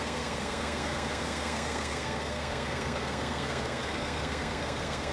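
Cruise boat's engine running steadily with a low drone, under an even rushing noise.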